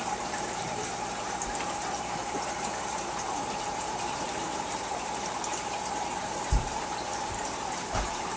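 Steady rushing, trickling water in a turtle tank over a steady hum, with two soft low thumps near the end.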